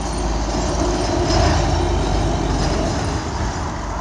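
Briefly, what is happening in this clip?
Urban street traffic.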